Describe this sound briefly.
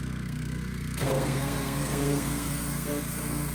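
Gas-engine pressure washer running steadily while its wand sprays water onto a wheel, the spray hissing.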